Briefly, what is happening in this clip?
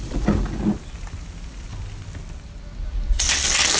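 A few light splashes from a gloved hand in an electrolytic pickling bath.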